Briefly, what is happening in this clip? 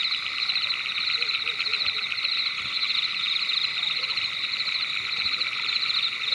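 Dense, steady night chorus of calling animals: a fast, high trilling in several pitch bands that goes on without a break.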